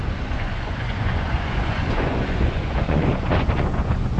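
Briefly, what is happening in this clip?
Wind buffeting the microphone over a steady low rumble.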